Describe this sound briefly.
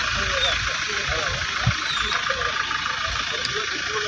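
An SUV's engine idling steadily, a low even rumble, with men's voices talking over it.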